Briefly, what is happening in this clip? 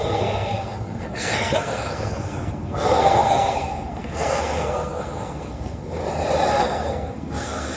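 A person's faint, forceful breathing.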